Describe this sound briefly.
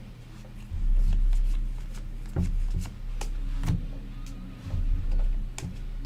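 Hands sorting through a stack of baseball trading cards, the cards sliding and clicking against one another in soft, irregular flicks, with a faint steady hum underneath.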